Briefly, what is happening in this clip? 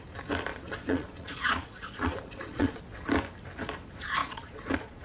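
A person biting and chewing hard, clear ice.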